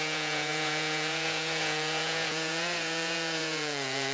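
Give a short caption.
Stihl two-stroke chainsaw mounted on a chainsaw mill, ripping a slab lengthwise through an oak stump at full throttle.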